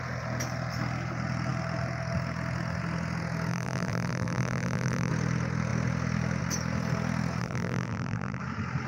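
Tractor engine running steadily, a low even hum with no change in speed.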